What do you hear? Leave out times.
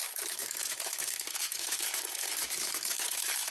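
Clear plastic packaging crinkling and rustling as it is pulled off a new chainsaw cylinder, a steady crackle made of many quick ticks.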